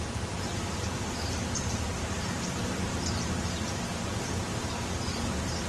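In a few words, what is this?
outdoor ambience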